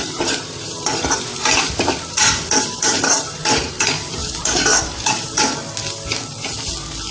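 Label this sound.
stirring pan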